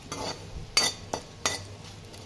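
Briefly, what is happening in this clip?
Metal spoon scraping and clinking against a metal kadhai, stirring edible gum (gond) as it fries and puffs up in ghee. The strokes come irregularly.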